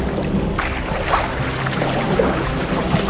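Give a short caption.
Inflatable kayak being paddled with a double-bladed paddle.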